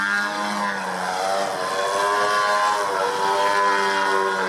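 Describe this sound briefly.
Engine of a large-scale RC Extra 330SC aerobatic plane, a GP-Engine with an MTW silencer, running hard, its pitch swinging up and down as the throttle is worked through the manoeuvres.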